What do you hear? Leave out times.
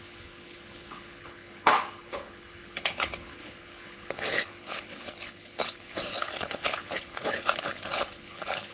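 Wooden spatula stirring and scraping melting sugar syrup in a pan as it caramelizes for peanut brittle.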